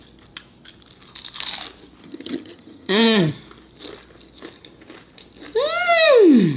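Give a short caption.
Close-miked chewing of a crispy fried lumpia (Filipino egg roll): a string of small, faint crunches and mouth clicks.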